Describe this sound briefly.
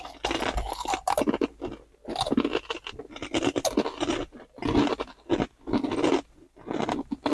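Two people crunching and chewing Takis rolled corn tortilla chips close to clip-on microphones: irregular crunches with short pauses.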